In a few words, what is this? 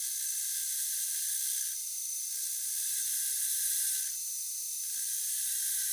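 metal lathe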